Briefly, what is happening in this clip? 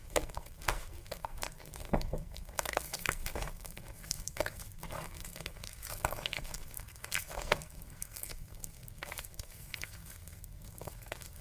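Hands squishing and kneading thick wet gym-chalk paste over a block of gym chalk, with irregular wet squelches and crackles.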